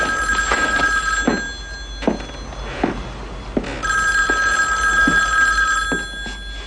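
Telephone bell ringing twice, each ring lasting about two seconds with a pause of about two and a half seconds between. A few soft knocks fall between and after the rings.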